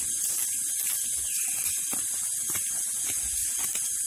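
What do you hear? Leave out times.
A steady high-pitched drone of forest insects, with irregular crunching and crackling footsteps in dry leaf litter on the trail.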